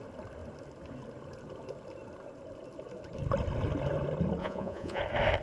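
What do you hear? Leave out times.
A scuba diver breathing through a regulator underwater, heard through the camera housing.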